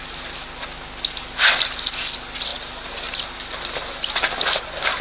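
Small birds chirping: clusters of short, high chirps, with a few louder, lower calls about one and a half seconds in and again near the end.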